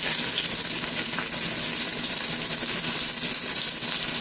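Flour-coated snapper and garlic cloves frying in hot oil: a steady sizzle with a few small pops.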